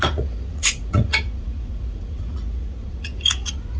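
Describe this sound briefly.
A bottle opener set into a wooden mallet prying the metal cap off a glass beer bottle.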